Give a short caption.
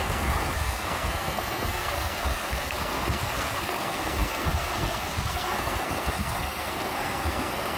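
Mountain stream running over rocks and small cascades: a steady rush of water.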